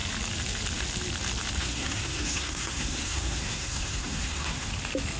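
Steady hiss of splash-pad fountain jets spraying water, with a brief sharp sound near the end.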